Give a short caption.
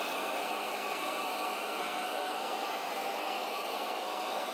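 Radio-controlled model Caterpillar bulldozer and six-wheel truck working through mud: a steady engine-like drone, with a motor whine that falls and rises again a few times as they pull.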